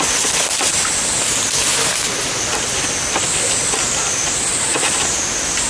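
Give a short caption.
A high, thin insect drone that wavers slowly up and down in pitch, with scattered sharp clicks and rustles.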